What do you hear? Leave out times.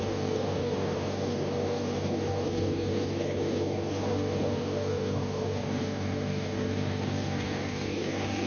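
Tractor-powered soybean thresher running steadily as soybean plants are fed through it, with the tractor's diesel engine holding a constant speed underneath.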